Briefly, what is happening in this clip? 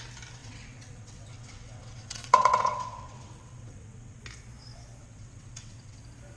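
Bows being shot at an indoor archery range.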